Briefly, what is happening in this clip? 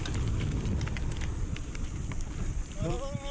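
Wind buffeting the camera microphone as a mountain bike descends a paved road at speed: a dense, loud low rush.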